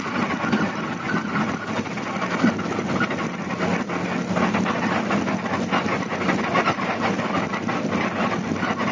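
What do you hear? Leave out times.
Inside a moving bus's cabin: the engine and road noise run steadily, with frequent knocks and rattles as the bus drives over a narrow, rough, potholed road.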